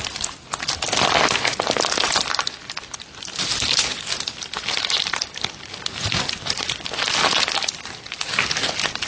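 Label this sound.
slime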